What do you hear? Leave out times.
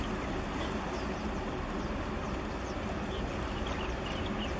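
Steady low engine drone of a large ship and its escort tug passing close by, over a wash of wind and water noise.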